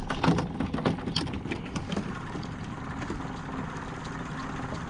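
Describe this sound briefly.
Small boat's outboard motor running at idle, a steady low hum, with scattered knocks and clicks from the fishing gear and the hull.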